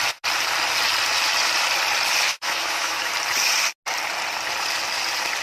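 Batter-coated chicken pieces deep-frying in hot oil: a loud, steady sizzle with dense crackling. It breaks off for an instant three times.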